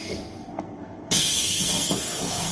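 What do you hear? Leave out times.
Home-built Arduino-controlled can filler cycling.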